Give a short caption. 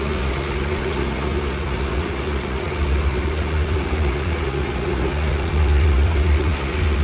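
A steady low mechanical hum.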